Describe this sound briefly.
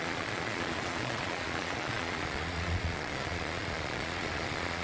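Heavy rain pouring down steadily.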